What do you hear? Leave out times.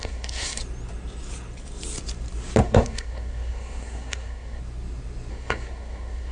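Trading cards and plastic card holders being handled: soft rustles and light clicks.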